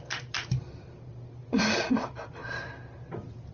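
Lips smacking three times in quick succession, spreading freshly applied lip gloss, then a short breathy sound about two seconds in.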